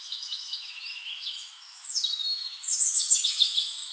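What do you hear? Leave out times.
Wild birds singing and chirping in several loud bursts of high trills, with softer twittering in between.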